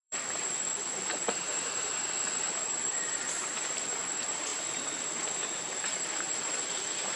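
Steady outdoor forest ambience dominated by a continuous high-pitched insect drone over a constant hiss, with a few faint clicks and rustles; the sound cuts out completely for about half a second near the start.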